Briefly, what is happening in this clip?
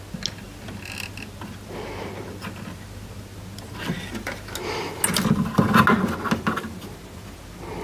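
Handling noises from positioning wires and a soldering iron on a circuit board.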